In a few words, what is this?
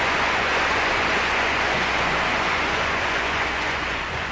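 applause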